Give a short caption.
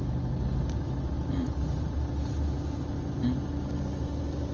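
Car engine and road rumble heard inside the cabin, a steady low hum whose pitch shifts slightly.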